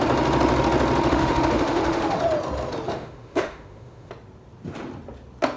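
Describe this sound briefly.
Electric sewing machine stitching in three runs. Each run starts with a whine that rises as the machine speeds up and falls away as it stops. Between runs there are scattered light clicks and knocks from the fabric and machine being handled.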